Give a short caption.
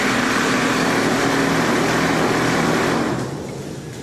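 Mast-mounted automatic wall-plastering machine running.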